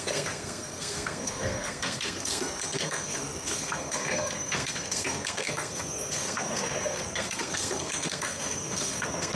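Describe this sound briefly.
Automatic sugar cone baking machine running, its ring of cast-iron baking pans and mechanism giving off irregular clicks and metallic clanks over a steady high-pitched whine.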